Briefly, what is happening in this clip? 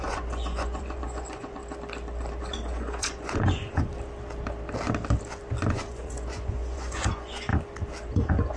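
Close-up mouth sounds of a person eating kabsa rice and chicken with her hand: chewing and wet lip smacks in irregular clicks, with now and then a light tap on the plate.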